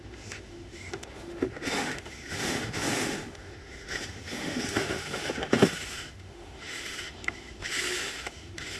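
Irregular crunching and scraping on loose rock and gravel, in short bursts every second or so, as an RC rock crawler tips from its side onto its roof and footsteps move on the stony trail. A faint steady hum comes in about six seconds in.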